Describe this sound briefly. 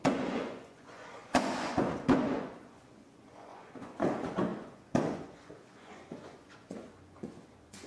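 Plastic bumper cover and its push-in retaining clips being snapped and pressed into place on a Honda Civic front end.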